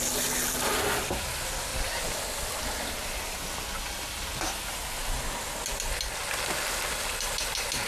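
Strips of flour-battered bacon deep-frying in the hot oil of an electric deep fryer, the oil sizzling steadily. A louder rushing noise with a low hum stops about a second in. Metal tongs click a few times around two-thirds through and then rapidly several times near the end.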